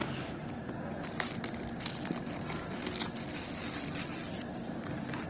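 Thin plastic shrink-wrap being picked at, peeled and crumpled off a smartphone box, crackling and crinkling throughout, with a sharp click about one and a half seconds in.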